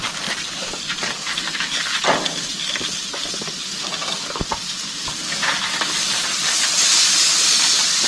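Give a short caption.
T-bone steaks sizzling on a gas grill's grate.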